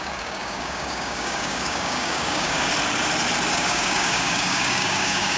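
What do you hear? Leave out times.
German two-tone emergency siren (Martinshorn) alternating between two pitches on an approaching emergency doctor's van.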